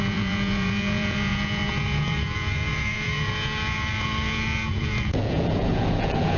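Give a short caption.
Spec Miata (Mazda MX-5) race car's four-cylinder engine under sustained throttle, heard through an onboard camera with wind and road noise, its pitch climbing slowly and steadily.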